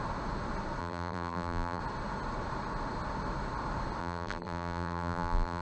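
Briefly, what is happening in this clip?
Steady road and tyre noise with engine hum from a car cruising at about 73 km/h, heard from inside the car.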